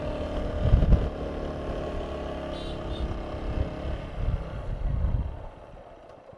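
Motorcycle engine running steadily as it climbs a steep road, with low wind rumble on the microphone. The sound drops to a much lower level about five and a half seconds in.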